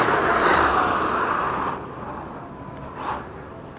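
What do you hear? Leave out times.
HSP Brontosaurus Pro electric RC monster truck driving on pavement: its motor and tyres hiss in repeated surges as it speeds up and eases off, with quieter gaps between runs.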